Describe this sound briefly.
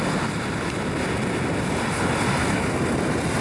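Versatile 290 tractor's diesel engine running steadily under load, pulling a Sunflower disk through corn stalks, heard over a broad rushing noise.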